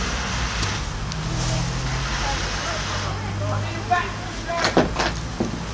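Low steady hum and hiss with faint, indistinct voices in the background, and a few sharp clicks in the last two seconds.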